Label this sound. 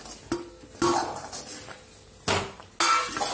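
spoon stirring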